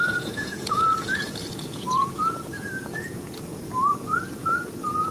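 A run of short, clear whistled notes, each sliding upward in pitch, in three quick phrases of four or five notes.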